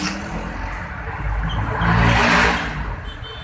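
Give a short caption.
Cabin noise inside a moving van: a steady engine and road rumble.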